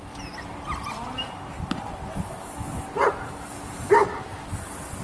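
Black working-line German Shepherd barking twice, about a second apart, at a helper who is provoking it in protection work, with fainter whining yips before the barks.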